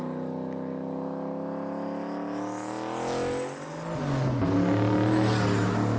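Single-turbo 4.6-litre two-valve V8 of a 1999 Mustang GT under acceleration, its engine note rising steadily for about three and a half seconds as the car comes past with a rush. About four seconds in, the pitch drops and then holds as it pulls on.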